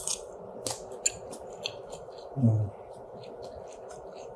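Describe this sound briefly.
A person chewing a mouthful of rice and fried chicken with sambal, heard close through a clip-on microphone: many small wet mouth clicks.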